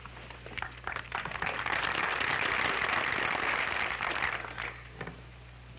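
Audience applauding: a round of clapping that builds about half a second in and dies away near the end, over a steady low hum.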